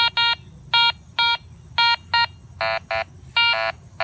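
Metal detector sounding target tones as its coil is swept back and forth: about ten short beeps, mostly in pairs, some high-pitched and some lower. The mix of high and low tones comes from a buried target whose reading jumps between about 20 and 83.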